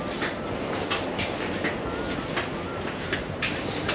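Small birds chirping in short, irregular calls over a steady background noise.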